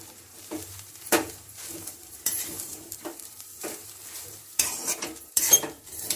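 Metal spatula stirring and scraping cooked vermicelli upma around a kadai, in irregular strokes about a second apart, the loudest scrape a little before the end.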